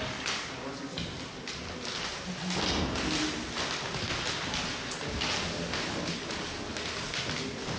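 Indistinct chatter of people talking in a large room, with scattered clicks and knocks.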